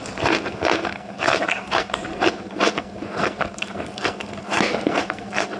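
Close-miked chewing of stewed sheep's trotters and chickpeas, with sharp wet clicks about twice a second, loudest just after the start and again about four and a half seconds in.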